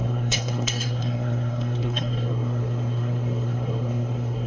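A steady low hum with a few light clicks and clinks, about half a second and a second in and once more near two seconds. The clicks are long fingernails and fingers knocking against a clear tray while picking up a piece of sushi roll.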